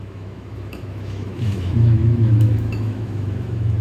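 A metal spoon clinking a few times against a bowl of noodles as it is stirred. A low steady hum swells about halfway through and is the loudest sound.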